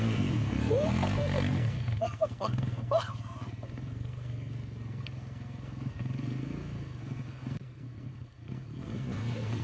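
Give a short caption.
Four-wheeler ATV engine running steadily as it is ridden over rough ground.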